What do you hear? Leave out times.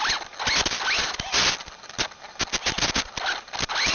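Traxxas 4x4 Slash VXL brushless RC car driving over leaf litter and loose wood debris: dense, rapid, irregular crackling and clattering, with short rising motor whines as the throttle is blipped.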